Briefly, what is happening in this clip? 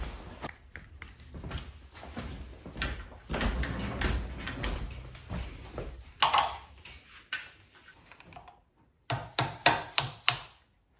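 Clusters of quick, sharp knocks from a soft-faced mallet tapping metal parts of a Bridgeport milling machine to loosen them during disassembly.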